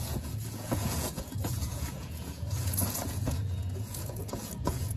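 Fingers crushing steamed red chillies and salt against a stainless steel plate: soft gritty rubbing with scattered light clicks, over a low steady rumble.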